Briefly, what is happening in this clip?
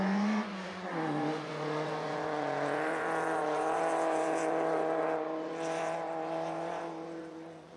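Citroën Saxo VTS's 1.6-litre 16-valve four-cylinder engine worked hard through an autoslalom, revs climbing and dropping sharply several times with throttle lifts and gear changes.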